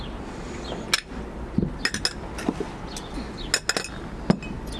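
Small glass tea glasses, glass saucers and metal teaspoons clinking and knocking as they are set down on a table: a string of sharp clinks, with a quick cluster about two seconds in and another near four seconds.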